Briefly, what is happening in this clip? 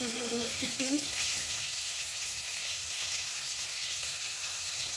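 Fish pieces shallow-frying in hot oil in a wok, giving a steady sizzle. A steel spatula scrapes and knocks against the pan now and then as the pieces are turned.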